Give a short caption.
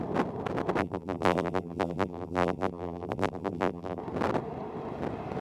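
Wind buffeting the microphone of a camera on a moving bicycle, in irregular gusts.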